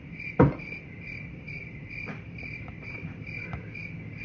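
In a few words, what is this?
cricket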